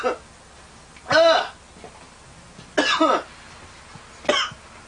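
A man coughing and hacking in four short fits, about a second and a half apart.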